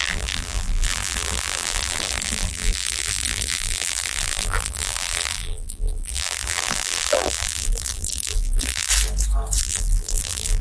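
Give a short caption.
Irregular rustling and crinkling with scattered small crackles as something is handled close by, over a low steady hum.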